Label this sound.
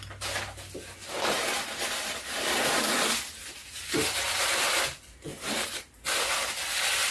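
packaging rustle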